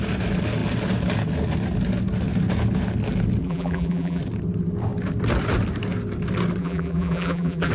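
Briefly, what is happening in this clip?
Brown paper takeaway bag rustling and crinkling as it is handled and its top folded shut, in many irregular crackles, over a steady low kitchen hum.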